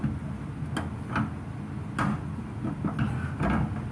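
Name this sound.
coilover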